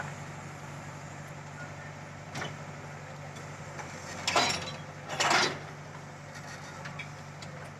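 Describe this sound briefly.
JCB 3DX backhoe loader's diesel engine running steadily while its backhoe loads earth into a steel tractor trolley. Several loud knocks and thuds break in.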